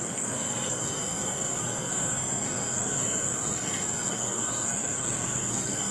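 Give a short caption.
A steady, high insect chorus runs throughout, with small birds calling over it.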